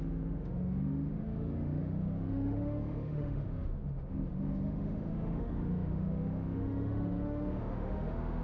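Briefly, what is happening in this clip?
1998 Mustang SVT Cobra's 4.6-litre DOHC V8 pulling under acceleration, heard from inside the cabin.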